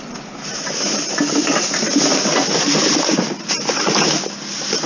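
Black plastic garbage bags rustling and crinkling, with small knocks and clatters as items in the back of a vehicle are shifted by hand: an uneven run of clicks and crackles that stops near the end.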